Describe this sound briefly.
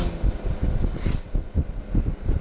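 Motorcycle being ridden at speed, its engine running under heavy wind rumble on the microphone.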